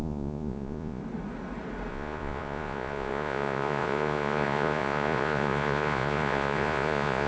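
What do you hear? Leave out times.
Layered drone of sustained steady tones from an experimental film soundtrack. It starts thin and gong-like.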